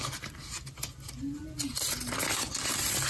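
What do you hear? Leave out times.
Paper banknotes and envelopes being handled, rustling and crinkling, with light taps and scrapes.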